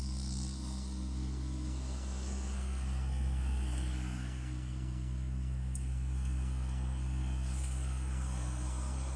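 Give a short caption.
Bobcat S175 skid steer loader's diesel engine running steadily, its sound rising and falling as the machine works.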